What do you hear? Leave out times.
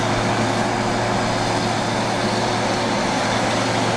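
Tigercat rubber-tired feller buncher's engine and felling head running under load as it cuts its way through the pines, with a steady whine that gets louder as the machine works closer.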